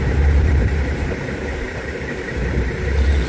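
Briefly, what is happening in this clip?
Heavy wrecker's diesel engine running under hydraulic load as its boom lifts and lowers a semi tractor.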